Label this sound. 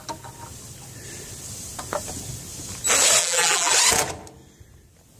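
cordless driver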